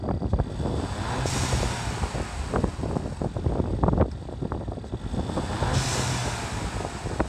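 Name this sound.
car engine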